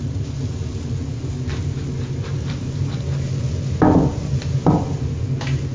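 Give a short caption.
Vegetables sizzling on a hot teppanyaki steel griddle, with sharp metal clicks and taps of the chef's utensils scattered through it, over a steady low hum.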